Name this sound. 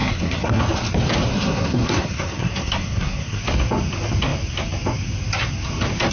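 door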